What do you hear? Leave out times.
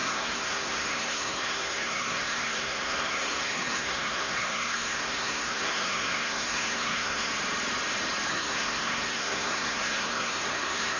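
Pneumatic riveting hammer driving a rivet on a steel locomotive boiler seam, hammering without a break and forming the rivet's domed head. Loud and steady, a dense metallic rattle.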